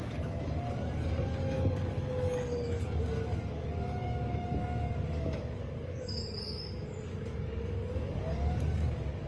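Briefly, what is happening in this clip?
Volvo B5TL double-deck bus heard from inside on the move.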